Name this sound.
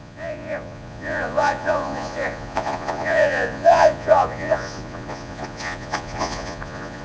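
human voice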